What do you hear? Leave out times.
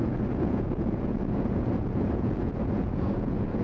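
Steady roar of a Boeing 787-8 airliner's engines and airflow heard from inside the passenger cabin as it comes in to land.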